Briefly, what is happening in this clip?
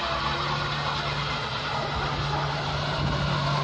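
Small panel van's engine held at high, steady revs as it pulls away.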